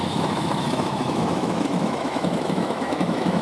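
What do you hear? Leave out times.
Diesel-hauled passenger train passing close by, its coach wheels clattering in a steady rhythm over the rail joints.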